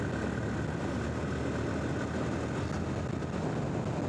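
Motorcycle engine running at road speed with steady wind rush, picked up by a phone mounted on the rider's helmet.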